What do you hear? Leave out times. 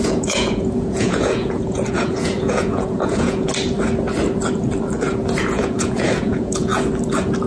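Close-up chewing and crunching of raw cucumber spread with peanut butter: scattered crisp bites and chews throughout, over a faint steady hum.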